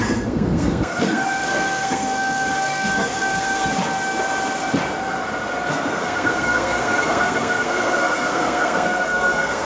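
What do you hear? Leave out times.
InterCity 125 High Speed Train running in.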